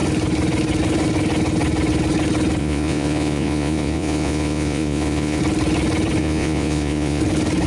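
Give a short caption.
Engine of a motorized outrigger fishing boat running steadily, a loud, even hum that holds one pitch without revving.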